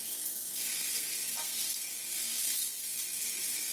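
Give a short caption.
Raw marinated chicken breast fillets sizzling as they are laid on a hot, oiled ridged grill pan.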